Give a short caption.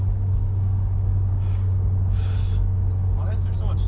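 A 1968 Plymouth Satellite's V8 engine and exhaust droning steadily in the cabin while cruising.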